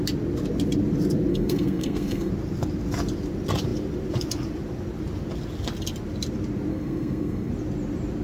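Wood fire crackling: scattered, irregular sharp pops and clicks over a steady low background noise, the loudest pops about half a second and three and a half seconds in.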